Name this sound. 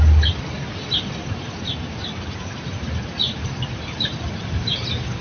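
bird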